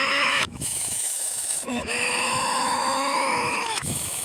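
A voice making long, held non-speech sounds with a hiss over them, in several stretches broken by short pauses.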